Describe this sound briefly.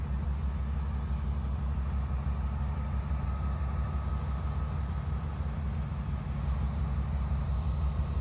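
Union Pacific GE diesel-electric locomotive's engine running with a loud, steady low rumble.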